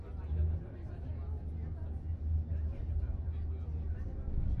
Place du Bouffay, Nantes, France - (602e) Tram ride from Bouffay to Chantiers Navals station
Binaural recording of a tram ride from Bouffay to Chantiers Navals station.
recorded with Soundman OKM + Sony D100
sound posted by Katarzyna Trzeciak